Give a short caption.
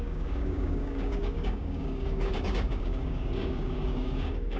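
Skid steer loader engine running steadily, heard from inside the cab.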